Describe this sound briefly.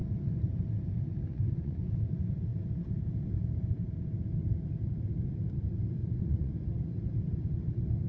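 Steady cabin rumble of a Boeing 777-200 airliner on its landing approach: engine and airflow noise heard inside the cabin, with the flaps extended.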